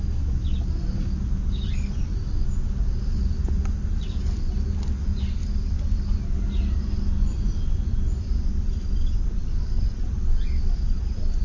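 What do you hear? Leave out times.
Hens clucking at a straw nest, with many short, falling high chirps throughout and a steady low rumble underneath.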